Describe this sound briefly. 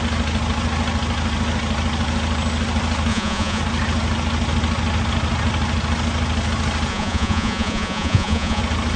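An engine idling steadily, a constant low hum that does not change speed.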